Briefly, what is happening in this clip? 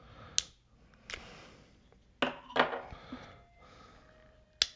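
Thick plastic packaging being cut and pried open with an opener: scattered sharp clicks and crackles.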